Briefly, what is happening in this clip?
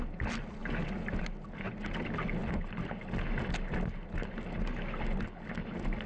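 Kiteboard planing fast over choppy water: a continuous rush of water and spray along the board, broken by many quick slaps and knocks as the board hits the chop, picked up by a camera mounted on the board's deck.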